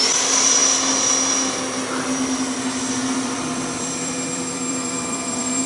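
Whine of a 90 mm electric ducted fan on a 6-cell battery, powering an RC jet trainer in flight. The high whine climbs slightly in pitch just after the start, then holds steady over a low hum.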